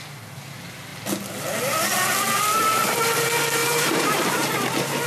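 A four-wheeler's motor pulling away: a click about a second in, then a whine that rises in pitch, holds steady, and eases off near the end.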